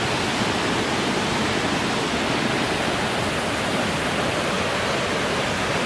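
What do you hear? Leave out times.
Steady rushing of a fast, shallow river running over rocks.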